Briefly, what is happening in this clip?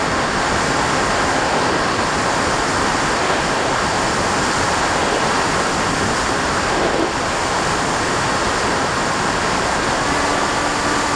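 RC model airplane's motor and propeller as heard through its onboard camera.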